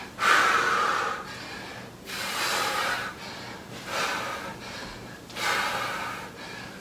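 A man breathing hard through lunges with a resistance band, five short puffs of breath about a second and a half apart, in time with the reps.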